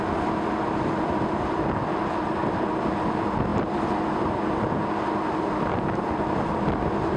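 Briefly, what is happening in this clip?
White Pass & Yukon diesel locomotive running steadily close by, its engine drone, with a few held tones, over the rumble of the train rolling on the rails.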